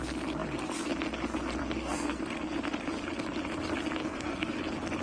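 Pork and cabbage sizzling and bubbling in a metal wok over the heat: a steady, crackling hiss.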